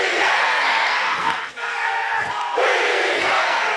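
A large group performing a haka, many male voices shouting together. The shouting comes in two loud stretches, with a brief break just under two seconds in.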